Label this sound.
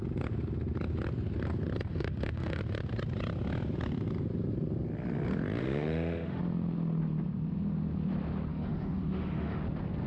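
ATV engine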